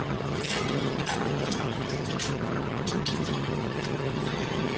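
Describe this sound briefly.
Steady hiss and hum in a small room, broken by a few sharp knocks and clicks.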